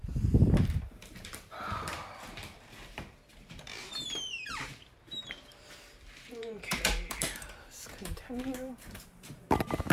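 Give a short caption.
Water running from a tap into a sink for hand washing.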